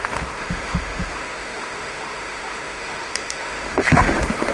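Gill net being hauled in and handled over the side of a small boat: faint ticks and rustles, two sharp clicks a little past three seconds, then a sudden loud thump about four seconds in.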